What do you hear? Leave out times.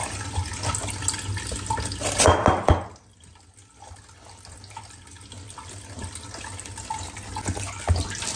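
Hand kneading moist, crumbly dough in an enamel bowl: a steady squishing and crumbling with many small irregular crackles.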